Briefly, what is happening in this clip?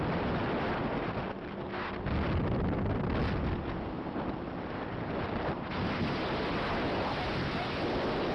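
Wind buffeting the microphone on a moving jet ski, with the watercraft's engine and rushing water spray beneath it.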